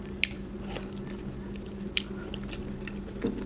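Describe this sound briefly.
A person eating curry and rice close to the microphone: chewing and biting with wet mouth sounds and scattered sharp clicks, over a steady low hum.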